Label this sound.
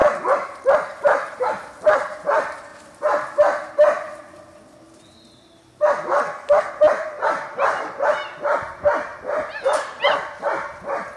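dog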